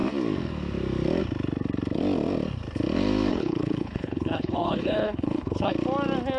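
Dirt bike engine being ridden hard, its pitch rising and falling again and again as the throttle is opened and shut.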